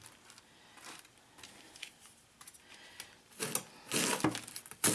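A chef's knife slicing through a half head of green cabbage on a cutting board. Faint handling clicks come first, then loud, crisp crunching cuts start about three and a half seconds in.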